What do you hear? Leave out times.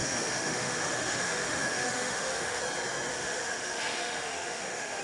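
Diesel radial aircraft engine winding down after shutdown: the propeller spins down to a stop while high whines slide slowly downward in pitch and the sound fades gradually.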